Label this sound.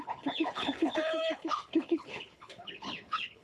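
chicks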